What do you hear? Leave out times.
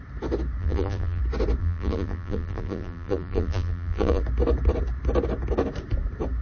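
Fountain pen nib scratching across paper in runs of short, quick strokes as words are written out.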